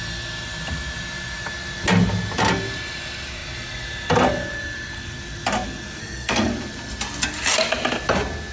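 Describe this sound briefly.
Knocks and clacks of a flexible steel PEI build plate being pulled off a 3D printer's magnetic bed and handled, ending in a quick run of clicks as it is set down on a tile floor. Underneath runs a steady hum with a thin high whine.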